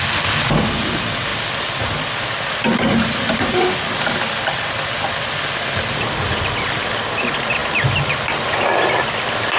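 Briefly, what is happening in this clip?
Diced vegetables and penne sizzling in a non-stick frying pan, with scattered knocks of a wooden spoon stirring against the pan.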